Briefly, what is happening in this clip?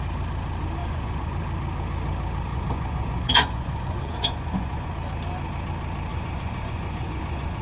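JCB backhoe loader's diesel engine idling steadily.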